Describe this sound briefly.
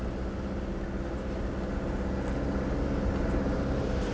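A car driving along a road at a steady speed.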